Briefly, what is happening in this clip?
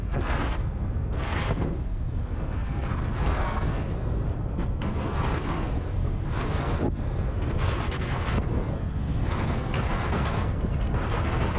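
Wind buffeting a helmet-camera microphone during a fast powder ski descent, a steady low rumble.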